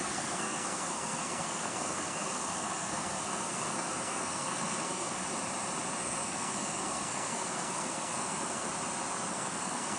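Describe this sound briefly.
Gas torch burning steadily against a Honda Dio scooter's exhaust muffler, with flames pouring out of the muffler as the carbon buildup inside burns off: a constant, unbroken rushing noise of the gas jet and fire.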